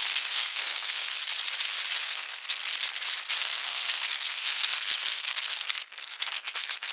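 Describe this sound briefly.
Wind rushing and crackling over the microphone of a camera worn by a rider on an electric unicycle moving at speed.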